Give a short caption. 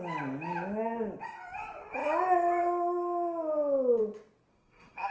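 A black dog howling.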